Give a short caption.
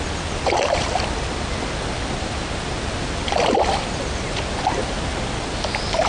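A small hooked asp splashing at the water's surface as it fights on the line.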